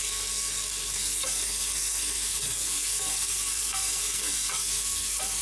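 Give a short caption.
Chopped tomato frying with sliced onions in an aluminium pressure cooker.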